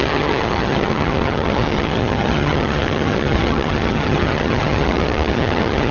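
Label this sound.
ocean waves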